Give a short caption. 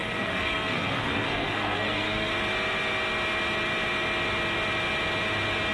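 450-class RC helicopter's motor and rotor whine heard from a camera mounted on the helicopter, loud and steady.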